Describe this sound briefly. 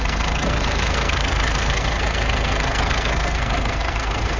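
1953 Ferguson TEF20's 2.1-litre four-cylinder diesel engine running steadily under load while pulling a mounted plough.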